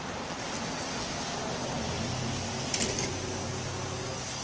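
Yuneec Typhoon H hexacopter's six rotors whirring steadily in flight overhead. A low hum joins in about two seconds in, and there is a sharp click about three seconds in.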